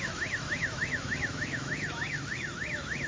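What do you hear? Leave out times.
A siren warbling rapidly and without a break.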